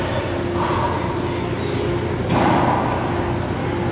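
A man breathing hard through his nose, two sharp breaths about a second and a half apart as he psyches up for a box jump, over a steady low hum from the gym.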